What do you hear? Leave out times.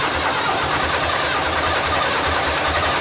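1974 David Brown 996's four-cylinder diesel engine running just after a cold start, with the cold-start tap in. The engine has low compression from broken top piston rings.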